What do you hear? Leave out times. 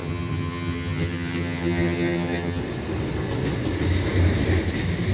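Trenitalia Rock ETR 521 double-deck electric multiple unit running through the station past the platform.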